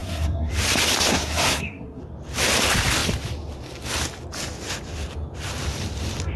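A cat nuzzling a phone, its face and fur brushing against the microphone: two loud rustling rushes, about a second in and about three seconds in, then fainter ones, over a low steady hum.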